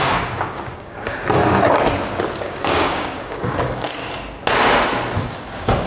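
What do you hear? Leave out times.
A large cardboard box being opened by hand: packing tape ripped and pulled off the cardboard in several rasping tears, each starting sharply, with cardboard knocks in between.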